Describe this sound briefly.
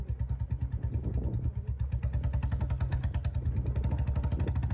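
Royal Enfield Bullet 350's single-cylinder engine running at road speed through a short-bottle 'Mini Punjab' aftermarket silencer, giving a loud, steady exhaust beat.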